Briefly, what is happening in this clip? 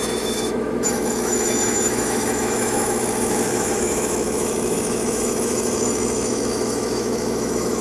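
Bandsaw running, its blade cutting a narrow slot into half-inch plywood.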